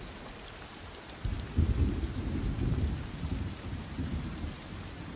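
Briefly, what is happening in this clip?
Heavy rain falling steadily, with two long rolls of thunder rumbling low.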